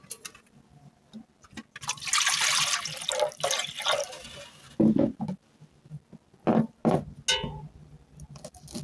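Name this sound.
pouring water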